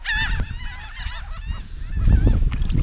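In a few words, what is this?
bird flock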